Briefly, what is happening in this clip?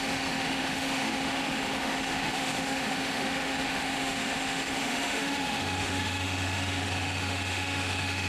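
Hyd-Mech S-20A horizontal band saw running its automatic cycle after cycle start is pressed: a steady machine hum of pump and motor.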